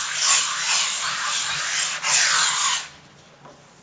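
Foam sanding block worked by hand over dried finishing filler on a wall, giving a rapid rasping rub of short back-and-forth strokes that stops abruptly about three seconds in. It is flattening a small bump in the filler.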